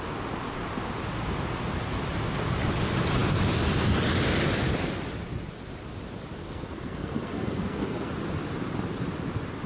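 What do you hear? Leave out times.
Heavy ocean surf breaking on a beach.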